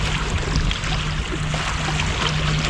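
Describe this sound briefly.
Steady hiss of sea water washing against the rocks of a breakwater, with a low rumble underneath that breaks on and off.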